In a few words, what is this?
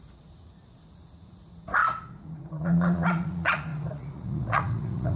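dog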